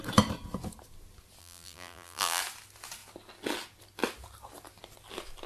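Grilled toast being bitten and chewed close to the microphone: a string of short, crisp crunches at an uneven pace, the strongest about halfway through.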